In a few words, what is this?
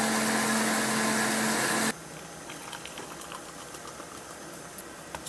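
ice machine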